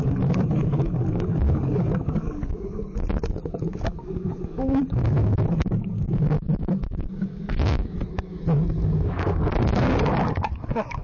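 Muffled underwater sound in a swimming pool: a loud, low rumble of churning water with bubbling and scattered clicks as swimmers move around.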